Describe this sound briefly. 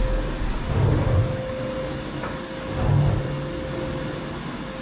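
A Power Full 1400 drum-type canister vacuum cleaner running steadily with a constant whine while its floor nozzle is worked back and forth over carpets. Irregular soft thumps and scrapes come through.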